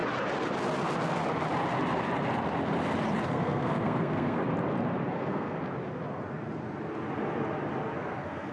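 Jet noise from an HAL Tejas fighter's single GE F404 turbofan as it flies rapid rolls, a steady rushing sound that fades over the second half as the aircraft draws away.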